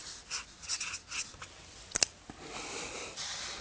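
Felt-tip marker writing on a paper flip chart sheet: a quick run of short strokes, then a single sharp tick about two seconds in.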